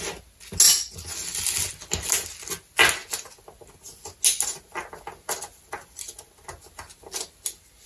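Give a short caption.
Small metal capacitor plates and spacer washers clinking and clicking as they are handled and stacked into a home-built variable capacitor. The clicks come in irregular clusters.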